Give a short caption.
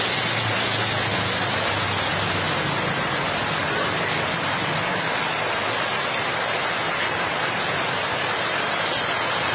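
Steady rain and rushing runoff water.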